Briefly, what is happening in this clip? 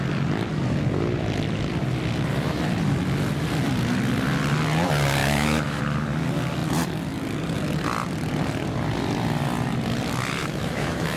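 Engines of several off-road racing vehicles on a motocross track, running together in a continuous overlapping drone whose pitch rises and falls as the riders accelerate and back off.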